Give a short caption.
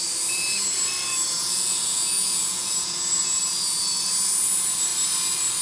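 XAircraft X650 V4 quadcopter's electric motors and propellers humming steadily as it hovers low, the pitch wavering a little, with a thin steady high whine above it.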